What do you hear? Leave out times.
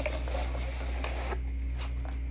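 A mailer envelope being opened and a bodysuit pulled out of it: rustling and crinkling of packaging and fabric, with a few sharp clicks and snaps.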